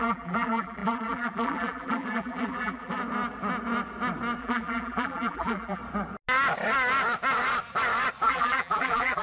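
Rockhopper penguins calling with heads thrown back: a loud, harsh, rapidly pulsing braying, two birds overlapping. The calling breaks off abruptly about six seconds in, then a louder, higher-pitched bout of the same kind of calling follows.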